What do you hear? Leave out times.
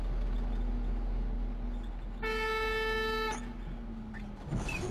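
Steady engine and road rumble inside the cab of a large truck.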